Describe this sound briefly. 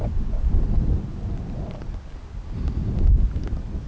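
Strong wind buffeting the microphone in gusts.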